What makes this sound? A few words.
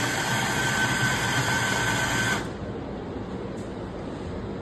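coffee grinder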